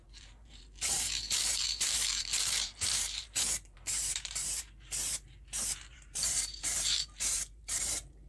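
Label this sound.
spray can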